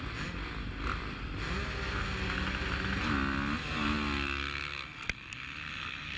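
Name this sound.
dirt bike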